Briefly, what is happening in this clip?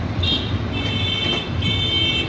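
Road traffic passing.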